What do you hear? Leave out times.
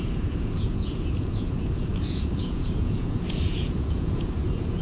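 Many small birds chirping and calling, short high chirps overlapping all through, over a steady low background rumble.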